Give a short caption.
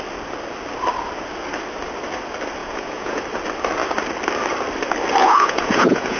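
Mountain unicycle crunching and rattling over a dirt trail strewn with dry leaves, the sharp crackles growing louder as it comes near.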